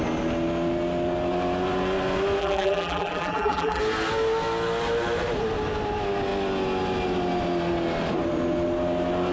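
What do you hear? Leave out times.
Late Model Stock race car's V8 engine at racing speed, heard from inside the cockpit.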